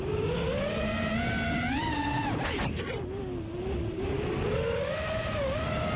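FPV drone's brushless motors and propellers whining, the pitch rising and falling constantly with the throttle, over a low rush of air. About three seconds in the whine briefly drops away and snaps back, as the throttle is chopped and punched again.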